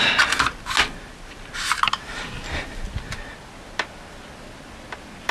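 Small screwdrivers being handled and swapped: a short rustle, one sharp click about a second in, another rustle near two seconds, then a few faint ticks as the next-size Torx driver is picked up and set to a screw.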